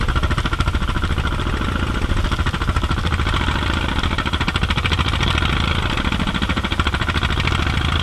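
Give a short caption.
A small traditional boat's engine running steadily under way, with waves and spray splashing against the hull in a rough sea.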